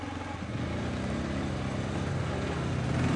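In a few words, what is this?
ATV engine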